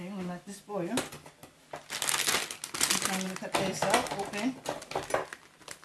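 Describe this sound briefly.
Plastic packaging crinkling and tearing as it is handled and opened, in irregular bursts with a few sharper cracks.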